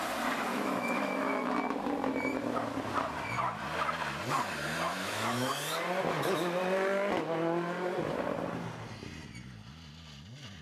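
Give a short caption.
Rally cars racing past on a tarmac stage, their engines revving high and dropping through quick gear changes as they brake and accelerate.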